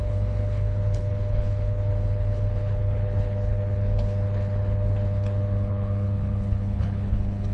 Tkalski prehod, Maribor - Pozor! Visoka napetost! Smrtno nevarno!